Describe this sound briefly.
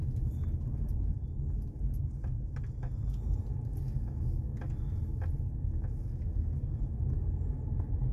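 Steady low rumble of a car driving slowly on a paved road, heard from inside the cabin: engine and tyre noise.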